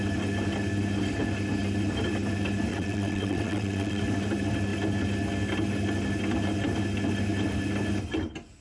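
Electrolux EWC1050 washing machine running with a steady low electric hum and a light mechanical rattle; the sound cuts off abruptly about eight seconds in.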